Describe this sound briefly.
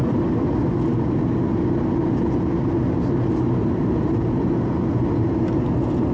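Steady cabin noise of a Boeing 737 descending through cloud: engine and airflow rumble heard from inside the cabin.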